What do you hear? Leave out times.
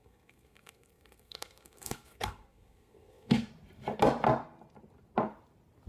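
Stretchy blue slime being pulled apart and squeezed by hand, giving dense runs of crackling, popping tears.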